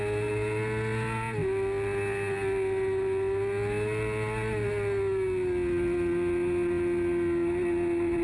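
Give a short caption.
Kawasaki ZX-6R 636 inline-four engine at racing revs.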